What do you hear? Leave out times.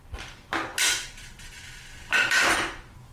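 Irregular metallic clinks and scrapes as an old rigging pocket knife is taken apart with a screwdriver, steel parts prying loose, with longer scraping stretches and parts clinking into a metal tray.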